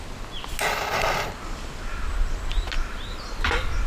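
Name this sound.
fire starter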